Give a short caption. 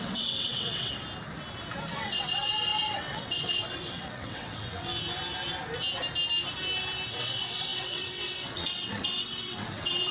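Congested street traffic: engines of buses and cars idling and creeping.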